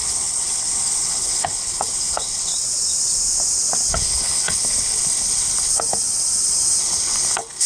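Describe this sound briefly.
A steady, high-pitched drone of a summer insect chorus, broken by many short, sharp clicks scattered through it.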